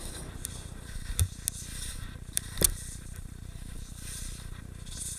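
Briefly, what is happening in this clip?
Skis scraping and carving through mogul snow, with the hiss swelling and fading turn by turn over a steady low rumble. A few sharp knocks stand out.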